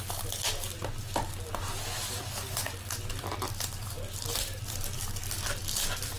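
Clear cellophane shrink-wrap being torn and crumpled off a box of trading cards: irregular sharp crackles and rustles throughout, over a steady low hum.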